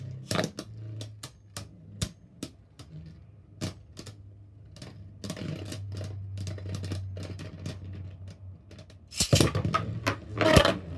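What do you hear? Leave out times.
Two Beyblade Burst spinning tops, Vise Leopard L4 and Dusk Balkesh B5, clashing in a plastic stadium. There are scattered sharp clicks.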